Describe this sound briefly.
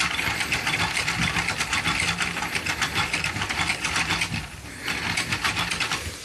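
The motorized gear train of a Kalos Blocks 55004 Power Research Institute brick model running, its plastic gears making a steady, rapid, fine clicking.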